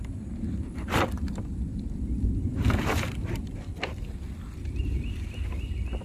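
Open fire of burning bags crackling, with a sharp pop about half a second in and a few more pops around two and a half and three and a half seconds in, over a low steady rumble.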